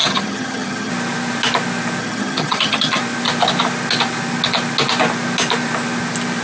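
Computer keyboard typing: faint keystrokes in irregular short runs, as when entering login details, over a low steady hum.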